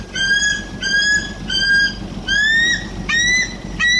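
Bald eagle call played from a recording: a series of about eight high, thin whistled notes, the later ones shorter and slightly higher in pitch.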